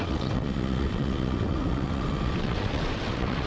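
Honda XR250 Tornado single-cylinder motorcycle running steadily on the road, with wind rushing over the microphone.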